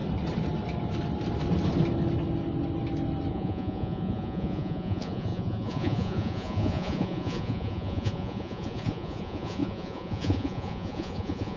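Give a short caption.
Scania G460 truck's 13-litre straight-six engine heard from inside the cab. Its pitch falls as the truck slows down.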